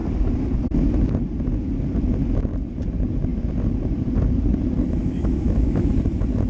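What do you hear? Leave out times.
Steady wind buffeting a GoPro Hero Session action camera's microphone on a moving road bike, mixed with the rumble of tyres on asphalt.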